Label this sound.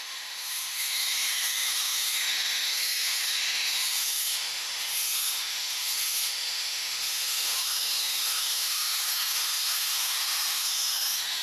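metal grinding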